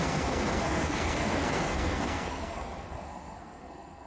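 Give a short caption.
A Lumo Class 803 electric train passing along the platform.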